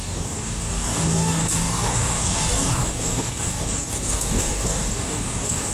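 Semi truck's diesel engine running at low speed, a steady rumble heard from inside the cab as the truck moves slowly.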